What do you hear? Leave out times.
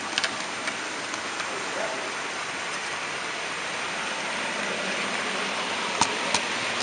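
Steady rolling hiss of a model train running along its track.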